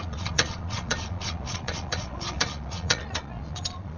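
Socket ratchet clicking in quick, uneven runs as it is swung back and forth to back out a lower front brake caliper bolt.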